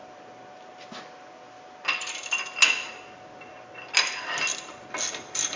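Socket ratchet clicking in three short runs, starting about two seconds in, as the just-loosened 15 mm brake caliper bracket bolt is backed out.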